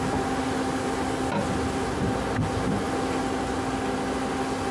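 Steady hum of a Crompton induction cooktop running, its cooling fan and coil humming while an empty pan heats on it. A short knock comes about one and a half seconds in, and a softer one a second later.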